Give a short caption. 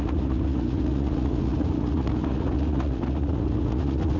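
Boat motor running steadily at cruising speed, a constant drone with a strong humming tone over a low rumble.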